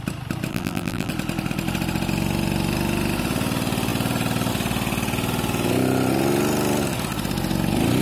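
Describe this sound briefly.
Yamaha RX 135's two-stroke single-cylinder engine revving up and down repeatedly as the rear wheel spins on grass in a burnout.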